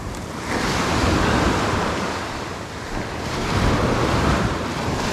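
Small surf breaking and washing up a sandy beach, swelling twice (about a second in and again around four seconds), with wind buffeting the microphone.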